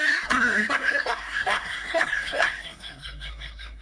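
Laughter: a rapid run of falling 'ha' bursts, loud at first and fading away after about three seconds.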